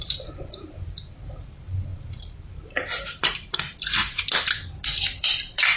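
Hands working a perfume bottle's metal cap and the plastic wrap around its spray neck: a few faint ticks, then from about halfway through a quick run of about a dozen short, sharp clicks and crinkles.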